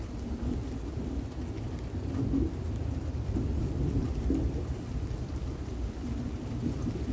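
Thunder rumbling low and long, growing louder about two seconds in and rolling on, with rain falling.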